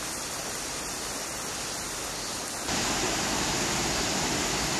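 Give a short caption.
Flowing water rushing steadily, with faint insect chirps now and then.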